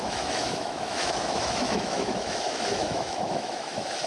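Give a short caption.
Gale-force wind gusting across the microphone: a dense rushing noise with frequent buffeting thumps.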